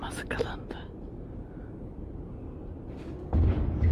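Brief soft whispering and a few clicks in the first second, then a single heavy, low thump about three and a half seconds in, the loudest sound, over the quiet tone of a large hall.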